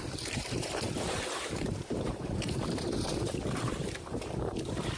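Wind buffeting the microphone on a small outrigger boat at sea, a steady low rumble with irregular gusts and light knocks from the boat.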